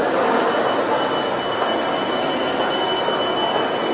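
Steady hubbub of a busy indoor shopping mall concourse, a dense wash of background noise with faint ticks, and a thin, steady high-pitched tone running through most of it.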